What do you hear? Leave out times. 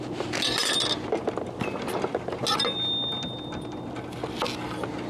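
Kitchen utensils and dishes clinking and knocking at irregular intervals as ingredients are handled, with a faint steady hum underneath.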